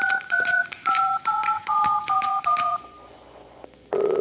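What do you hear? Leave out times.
A telephone number keyed in on a touch-tone phone: about eight quick two-note dialing beeps, each starting with a key click.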